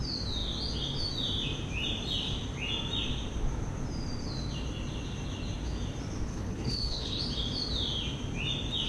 Soundscapes > Nature
Oriental Magpie Robin
It’s 4 a.m. in mid-April. In a quiet industrial town in Bengal, India, a Magpie Robin is probably the first to wake, singing softly in the dark. A drop of water hits a plastic shed again and again. A gecko makes a clicking sound. Far-off dogs bark. An airplane passes above. In the distance, a factory hums, and the sound of vehicles from a nearby highway slowly fills the air.
Bengal, Birds, Birdsong, Dawn, Doyel, Field-recording, H1n, India, Magpie-Robin, Nature